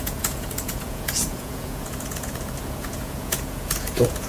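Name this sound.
keyboard typing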